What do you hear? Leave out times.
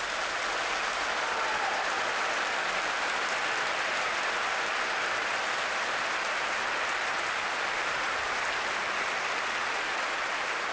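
Concert audience applauding steadily at the close of a live orchestral performance.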